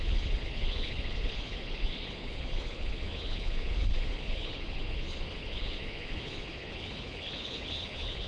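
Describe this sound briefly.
A chorus of forest insects.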